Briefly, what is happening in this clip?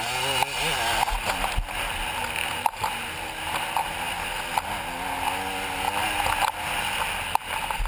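Motocross bike engine under race throttle, revving up and down as it is ridden round the dirt track, the pitch rising and falling with each gear and corner.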